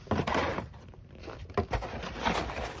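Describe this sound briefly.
A plastic snow shovel scraping and pushing snow across wooden deck boards, in a few irregular strokes.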